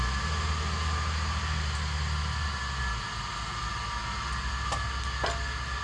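Steady low rumble, with a few short sharp taps near the end as small tools are handled on a steel plate.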